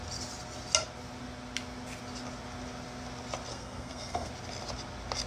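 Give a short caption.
Light clicks and taps of small wooden frame pieces being handled and fitted together around a panel in a lid glue-up.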